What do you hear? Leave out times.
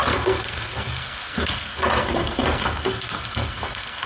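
Sliced red onions sizzling as they fry in a stainless steel pan. A wooden spoon stirs them, knocking and scraping against the pan at irregular moments. The onions are being cooked until golden brown.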